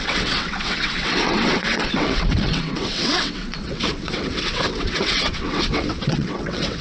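Climbing rigging being handled: rope and slings rustling, with scattered light clicks and one dull knock about two seconds in.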